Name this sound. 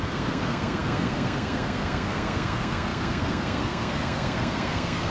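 river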